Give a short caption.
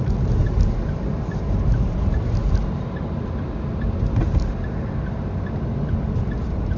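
Car interior noise: low, quiet rumble while stopped.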